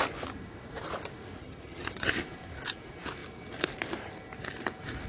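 Crinkling of a finds bag, then scattered crunching and scraping of soil and roots as a hand and digging tool work in the hole.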